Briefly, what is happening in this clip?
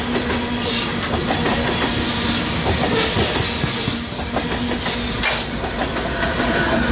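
BNSF grain train's covered hopper cars rolling past, steel wheels clicking over the rail joints over a steady rumble.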